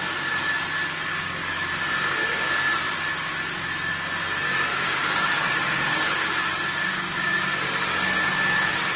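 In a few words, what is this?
vacuum cleaner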